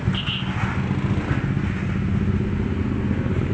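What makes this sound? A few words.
motorcycle engine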